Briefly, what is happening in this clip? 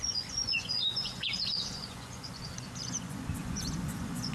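Willie wagtail singing.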